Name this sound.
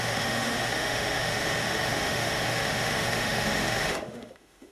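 sewing machine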